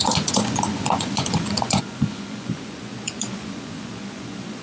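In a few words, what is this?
computer keyboard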